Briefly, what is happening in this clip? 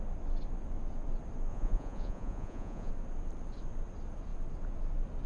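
Outdoor ambience: a steady high-pitched trill of crickets over a low rumble.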